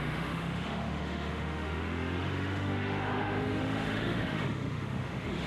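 Small motorcycle engine running under way, its pitch climbing between about two and four seconds in as the bike speeds up, over a steady rushing noise.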